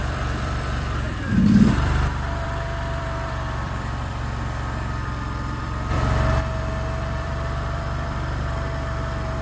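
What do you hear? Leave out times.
Mini skid steer engine running steadily while the lift circuit is held against its hydraulic relief valve.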